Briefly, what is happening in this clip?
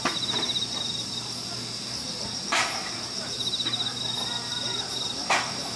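A chorus of night insects chirring in a steady high-pitched drone.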